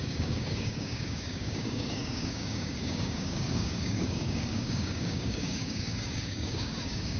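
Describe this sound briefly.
Freight train cars rolling steadily past a grade crossing, a loud, even running noise of wheels on rail.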